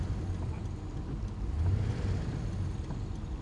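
An engine idling: a steady low rumble that swells slightly about halfway through.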